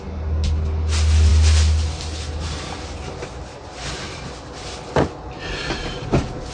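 Objects being handled and set down on a tabletop: a low rumble that stops a little over one and a half seconds in, then two sharp knocks about a second apart.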